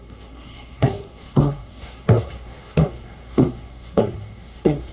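Footsteps climbing a flight of painted wooden stairs: seven heavy, evenly paced treads about two-thirds of a second apart, starting about a second in.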